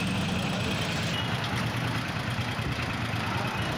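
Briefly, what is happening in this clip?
Busy street traffic: motorcycle and other vehicle engines idling and running close by in a steady din.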